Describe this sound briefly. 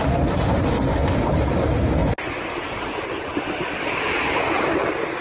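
Articulated city trams running along street rails, with a steady rumble and clattering clicks from the wheels on the track, mixed with road traffic.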